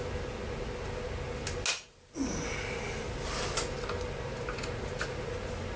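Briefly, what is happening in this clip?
Scattered light clicks and taps of a screwdriver and hand tools on a Stihl MS 250 chainsaw's housing as it is taken apart, over a steady hum.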